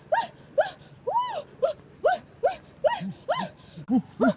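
A fast run of short, rising-and-falling high-pitched vocal cries, about three a second, with lower, shorter cries joining in near the end.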